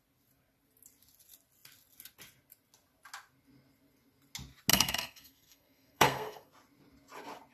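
Plastic parts of a dismantled third brake light being handled: the clear LED carrier and its strip rubbing and scraping. Two louder scrapes come about four and a half seconds in and again a second and a half later.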